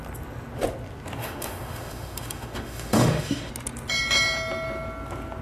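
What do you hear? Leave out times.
A cardboard box handled by hands: scraping, rubbing and light knocks against a table.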